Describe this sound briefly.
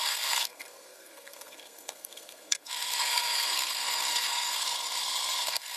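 Bench drill press running and boring into a wooden handle scale.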